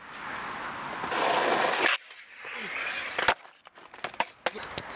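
Skateboard on asphalt: a rolling, rising rush of wheel noise that cuts off suddenly about two seconds in. About a second later comes one sharp clack of the board hitting the ground, followed by a few lighter knocks.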